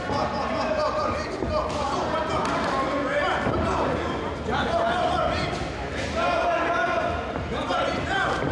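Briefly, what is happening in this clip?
Shouting voices from ringside at a live boxing bout, with several sharp thuds from the ring in between, in a large echoing hall.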